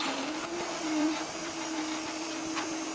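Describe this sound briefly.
8300 class DART electric multiple unit running off into the tunnel.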